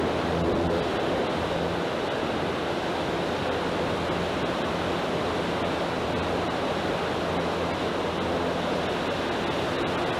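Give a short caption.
Steady rushing wind noise over the onboard camera's microphone on a flying RC model airplane.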